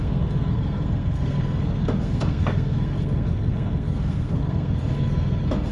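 Sailing yacht's inboard diesel engine idling steadily at about 1,100 rpm: an even low rumble, with a few faint clicks.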